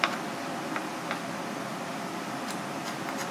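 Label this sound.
kitchen knife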